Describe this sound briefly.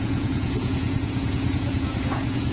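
Sawmill's stationary engine running steadily at a constant speed, with a fast, even throb.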